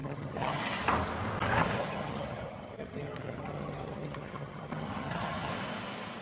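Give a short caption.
A drift trike rolling and sliding sideways across a concrete floor: a steady rumbling skid from its rear wheels.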